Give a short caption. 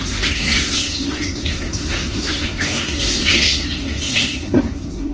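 Kitchen sink tap running, with water splashing over hands being rinsed under the stream.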